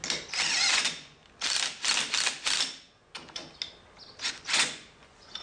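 Cordless driver running a bolt into a race car's brake spindle in several short bursts of the trigger. The bolt goes in stiffly, and the owner finds the threads dirty.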